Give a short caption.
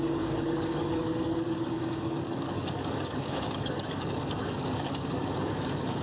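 Heavy truck's diesel engine running as the truck drives slowly, heard from inside the cab: a steady drone.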